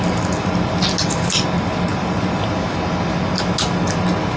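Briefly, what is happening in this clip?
Close, wet chewing and mouth clicks of people eating juicy fruit (yellow watermelon, pineapple and melon), with scattered sharp clicks.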